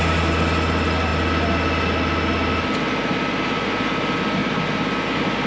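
Compact tractor's engine running steadily as the tractor drives slowly.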